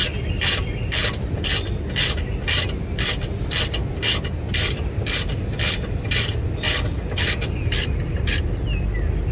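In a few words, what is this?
ratchet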